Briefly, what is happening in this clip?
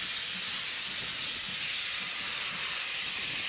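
Steam locomotive letting off steam: a loud, steady hiss throughout.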